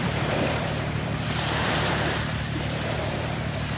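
Steady wash of sea water and wind on the microphone, over a low steady hum.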